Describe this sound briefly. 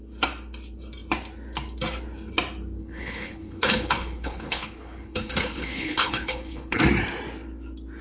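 A spatula clinking and scraping against the Instant Pot's stainless steel inner pot and the cookware while cooked baby back ribs are lifted out and turned over: a string of sharp clinks and short scrapes over a steady low hum.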